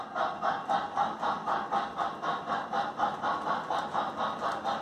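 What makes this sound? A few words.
model train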